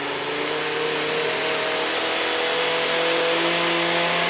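Countertop blender motor running steadily, whirring through a thick pancake batter of bananas, almond milk and oat flour, a load heavy enough that the jar has to be stirred between runs.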